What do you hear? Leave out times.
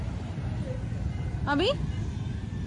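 Steady low rumble of wind buffeting a phone's microphone outdoors.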